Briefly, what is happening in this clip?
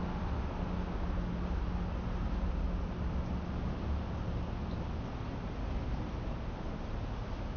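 Road traffic on a rain-wet street: a steady rumble of passing engines with tyre hiss.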